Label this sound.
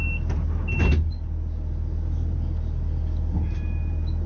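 tram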